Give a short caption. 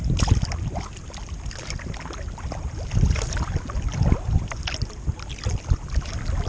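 Kayak paddling.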